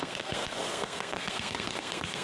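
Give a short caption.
Bolognese-style fireworks battery going off.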